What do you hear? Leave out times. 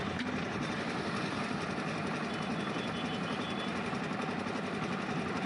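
Lift concrete mixer machine (dhalai machine) running steadily, its engine and turning drum making a continuous rattling drone, with a few brief clatters standing out.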